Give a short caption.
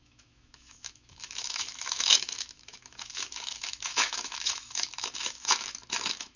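Foil wrapper of a Bowman Chrome trading-card pack being torn open and crinkled in two bouts.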